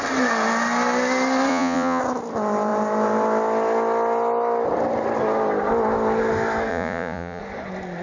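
Peugeot 206 rally car's four-cylinder engine running hard at high revs on a tarmac stage, its note held high with small shifts in pitch. The sound jumps abruptly twice, about two and a half and four and a half seconds in.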